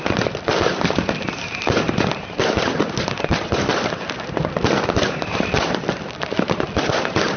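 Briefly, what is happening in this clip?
Consumer fireworks going off in rapid succession: a dense, unbroken run of bangs and crackling as comets rise and shells burst overhead.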